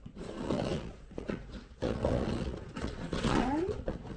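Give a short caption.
Cardboard shipping box being cut and torn open: irregular rasping rips and scrapes of cardboard and packing tape.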